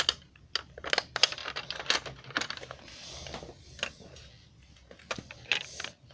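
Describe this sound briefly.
Small plastic model train parts being handled and fitted together: irregular sharp clicks and light taps.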